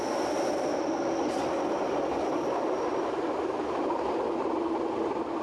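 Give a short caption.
Metre-gauge electric train running over the rails: a steady rolling rumble.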